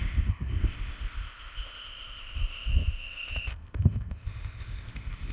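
Cordless drill driving screw-in ice anchors into lake ice. The motor's whine sinks slowly in pitch as the anchor bites, stops a little under four seconds in, then starts again on the next anchor.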